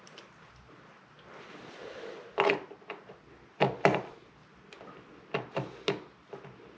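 Small metal shower-valve trim parts being handled and fitted onto the valve stem: a few short clicks and clacks, the loudest about two and a half and three and a half seconds in.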